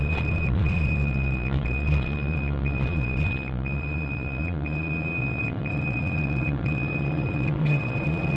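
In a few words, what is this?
seat-belt chime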